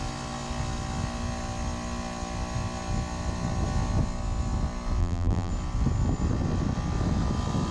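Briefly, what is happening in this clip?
2002 Goodman CPLJ 5-ton heat pump outdoor unit running, a steady compressor and fan hum with several fixed tones.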